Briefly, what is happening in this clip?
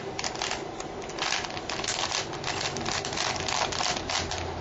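Plastic layers of a 3x3 Rubik's cube clicking and clacking as its faces are turned by hand, in quick irregular runs of clicks: a sequence of moves that sends a corner to its place during a blindsolve.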